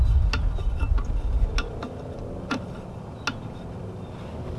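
Four sharp metallic clicks, about a second apart, with fainter ticks between them, as the unbolted lower unit of a 1981 Evinrude 7.5 HP outboard is rocked by hand to break it free of the midsection. A low rumble fades out over the first two seconds.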